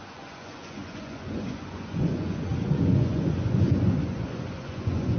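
Steady rain hissing, with a long roll of thunder rumbling in about one and a half seconds in, loudest in the middle and easing off near the end.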